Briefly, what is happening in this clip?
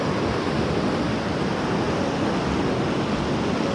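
Fast mountain creek rushing over rocks and small rapids.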